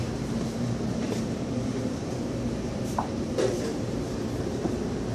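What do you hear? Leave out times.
Steady low hum and rumble of a store's indoor ambience, the kind of drone given off by ventilation and cooler units.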